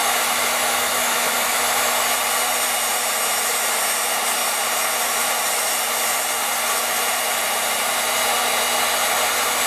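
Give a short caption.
DoAll tool post grinder running at full speed with a steady motor whine and air rush from its coarse stone, while the stone is being dressed with a diamond-tip dresser.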